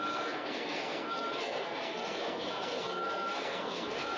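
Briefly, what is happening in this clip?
Ship's engine-room machinery running: a loud, steady, even din from the engines and pumps, with a single high-pitched beep sounding on and off irregularly over it.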